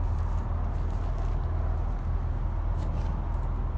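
A loud, steady low rumble with a few faint ticks over it.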